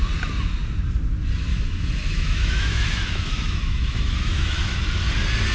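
Steady outdoor rumble and hiss: a low, fluttering rumble throughout, with a hiss that swells about halfway through.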